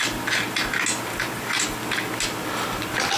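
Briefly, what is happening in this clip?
Stihl 500i chainsaw's captive bar nuts being spun loose by hand on the bar cover.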